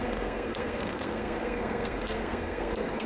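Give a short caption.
Light, sharp clicks, about ten scattered through, from steel tweezers working a flex-cable connector off a smartphone's main board, over a steady low hum.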